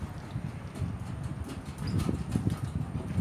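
Footsteps on the wooden planks of a footbridge: a run of hollow knocks, about two to three a second.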